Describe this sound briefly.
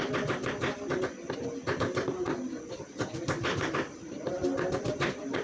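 Kitchen knife chopping shallots and garlic on a wooden cutting board: quick taps in bursts of several, with short pauses between bursts.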